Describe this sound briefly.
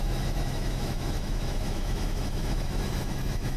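Ashok Leyland Viking bus's diesel engine running steadily at cruising speed, heard inside the driver's cabin.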